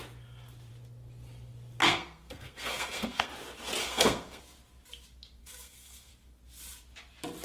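White packing foam being handled and worked out of a resin printer's upper section, rubbing and scraping in several short bursts. A low hum stops about one and a half seconds in.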